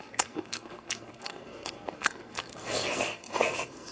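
Close-miked eating and food-handling sounds from spicy braised goat head meat: a run of sharp wet clicks and smacks, then two louder crackling, rustling bursts near the end as plastic-gloved fingers work the meat.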